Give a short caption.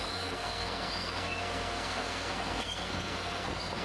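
MBTA commuter train on curved track: a steady low diesel rumble under high, steady wheel squeal.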